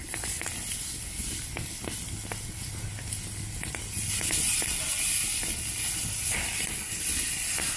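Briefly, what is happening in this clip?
Low outdoor rumble with scattered clicks and light scrapes of a metal spatula and tongs on a wire grill grate as fish fillets are turned over a wood fire.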